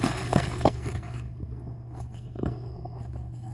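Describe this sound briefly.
A utensil stirring and scraping a homemade paste of baking soda, baking powder, toothpaste and dish soap in a plastic container, heard as quick, irregular clicks and scrapes.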